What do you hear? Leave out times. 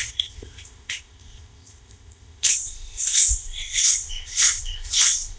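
A small solar lightbulb being twisted apart by hand at its screw-threaded base: a few light clicks.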